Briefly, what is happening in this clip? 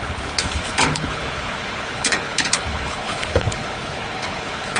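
Wood fire in a wood-burning stove crackling, with irregular sharp pops and clicks as a large fresh log heats on the glowing embers.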